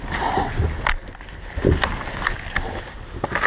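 Scuffing and scraping of a person crawling on their belly through a narrow tunnel, with a handful of sharp knocks as their body and gear touch the sides.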